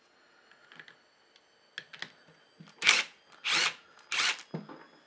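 Cordless driver undoing the camshaft sprocket bolt on a Yamaha 125 four-stroke engine, in short trigger bursts. There are a couple of brief bursts about one and a half seconds in, then four loud ones in quick succession over the next two seconds.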